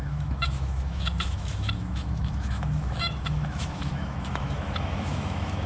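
Nokta Anfibio metal detector's audio response as the coil is swept over a lawn: short, nasal beeps repeated every half second or so, with a few lower tones, over a steady low hum.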